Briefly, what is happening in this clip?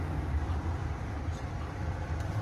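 Electric drill with a propeller mixing paddle running steadily in a tub of thin bungeoppang batter: a low, even motor hum with the churning of the batter.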